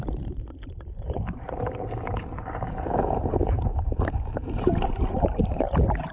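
Water sloshing and gurgling over a GoPro action camera dipped underwater in a shallow river, heard muffled through the submerged housing, with many small knocks and bubbles.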